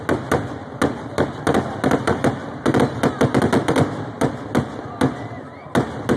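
Fireworks display: aerial shells bursting overhead in a rapid, irregular string of sharp bangs, several a second. It starts suddenly with a loud burst, is densest in the middle and thins out toward the end.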